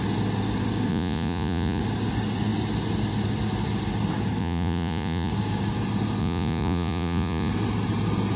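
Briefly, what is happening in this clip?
Hitachi hydraulic excavator's diesel engine running steadily as the machine works, a low, even hum throughout.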